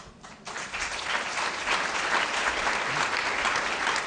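Audience applauding: many hands clapping, starting thinly and building up within the first second, then holding steady.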